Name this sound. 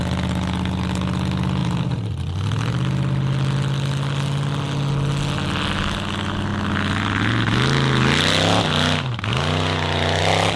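race car engine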